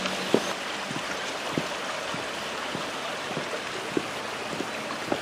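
Steady rushing noise with irregular soft ticks scattered through it.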